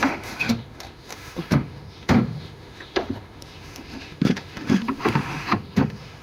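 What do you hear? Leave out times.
Knocks and clicks of a washing machine's top panel being slid into place and pressed down onto the cabinet: a series of irregular sharp knocks.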